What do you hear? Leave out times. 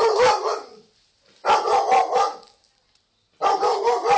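A dog vocalizing close to the microphone.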